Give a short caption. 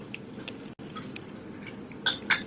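A cat licking and chewing at a squeeze-tube treat.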